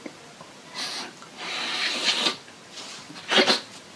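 A man snorting nasal snuff off his hand, hard sniffs through the nose. There is a short sniff about a second in, a longer sniff a little later, then two quick sniffs near the end.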